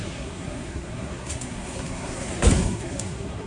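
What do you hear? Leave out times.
City street ambience with steady traffic noise.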